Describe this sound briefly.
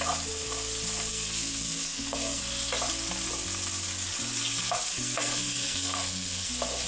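Chopped tomatoes, shallots, garlic and dried red chillies sizzling in oil in a non-stick pan, stirred with a flat spatula. The steady sizzle is broken by short scrapes and taps of the spatula on the pan, several of them spread through the stirring.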